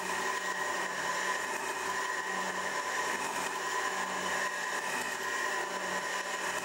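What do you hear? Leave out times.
24-inch Värnamo metal shaper running, its ram going back and forth taking light cuts across a steel part.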